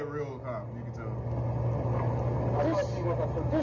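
Several people talking, half-heard, over the steady low hum of a running vehicle engine.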